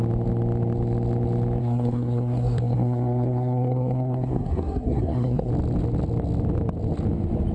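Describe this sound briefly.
1990 BMW 325is straight-six (M20) running through a very loud custom exhaust with no catalytic converter while the car is driven.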